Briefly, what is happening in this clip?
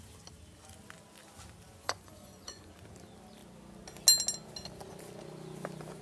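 Steel throwing knives clinking as they are set down by hand on stone: a few sharp metallic clinks spread through.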